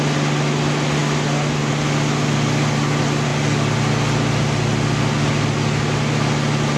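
Engine of a river cruise boat running steadily under way, a constant hum with an even hiss over it. It breaks off for an instant just before the end, and a lower engine note follows.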